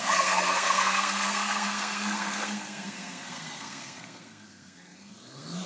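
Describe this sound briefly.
Small hatchback's engine revving up and held at high revs while its tyres spin and scrub on wet tarmac as it circles, a loud hiss over the engine note.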